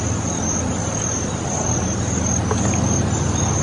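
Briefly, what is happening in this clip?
Insects chirring in a steady, high, finely pulsing trill, over a low background hum.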